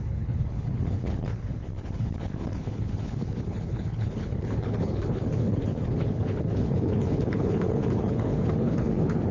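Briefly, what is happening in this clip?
Airliner cabin noise during landing, picked up by a phone.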